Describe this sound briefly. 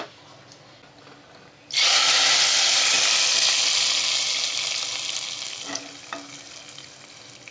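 Hot coconut-oil tempering of mustard seeds, cumin, dried red chillies and curry leaves poured into sambar.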